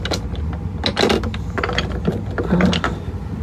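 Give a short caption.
Irregular sharp clicks and light taps of hard plastic: a clear photopolymer stamp and its clear sheet being handled and mounted on an acrylic stamping block.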